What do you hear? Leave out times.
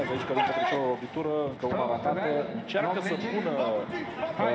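Voices talking and calling out in the background, quieter than the commentary, with a few sharp clicks.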